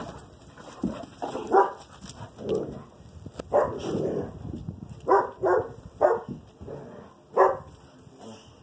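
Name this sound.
dog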